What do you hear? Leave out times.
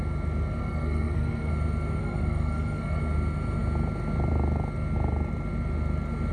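Helicopter running steadily in cruise flight, heard from on board: a loud, fast low rotor beat under a steady high turbine whine.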